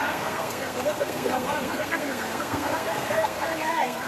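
Steady heavy rain, with several voices talking and calling over it.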